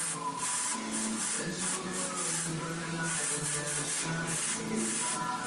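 Airbrush hissing in short, quick bursts, about three a second, as the trigger is pumped on and off.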